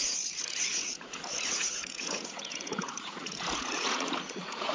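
A spinning reel being wound in against a hooked fish, its mechanism clicking and ticking, over the steady rush of creek water.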